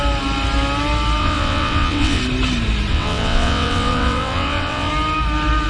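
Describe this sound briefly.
Motorcycle engine running at high revs, its pitch falling and rising a few times with the throttle, over a steady low rumble.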